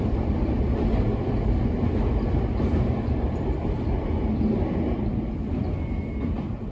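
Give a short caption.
Toei 6300-series electric train heard from inside a passenger car while running.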